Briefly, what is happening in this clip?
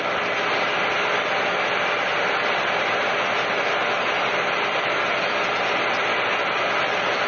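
Steady hum and hiss of a Choshi Electric Railway 2000-series electric train standing at the platform, its onboard equipment running while the train is at rest.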